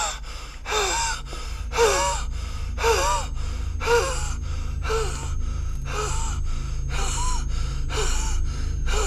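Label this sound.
gasping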